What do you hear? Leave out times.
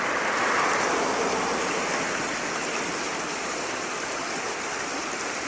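Small, shallow, fast-flowing river rushing over stones.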